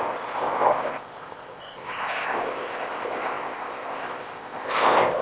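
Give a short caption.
Small waves washing up on a sandy beach, the surf rising and falling in several swells.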